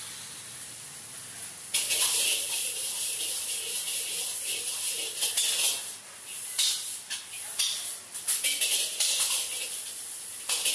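Food sizzling loudly in a hot oiled iron wok, starting suddenly about one and a half seconds in as fresh ingredients go in. It then comes and goes in bursts as the food is tossed and stirred with a long-handled metal ladle, with scraping and clinks of ladle on wok.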